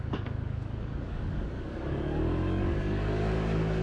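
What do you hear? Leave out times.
Honda PCX 125 scooter's single-cylinder engine running under way, with steady wind and road noise.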